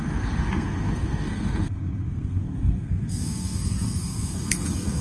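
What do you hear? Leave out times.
A low, steady rumble.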